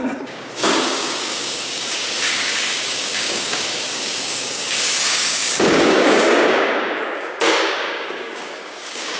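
Compressed air from an air-compressor hose hissing steadily into a plastic bottle, starting about half a second in. About five and a half seconds in there is a loud blast as the pressurised bottle bursts, and a second sharp bang about two seconds later that dies away.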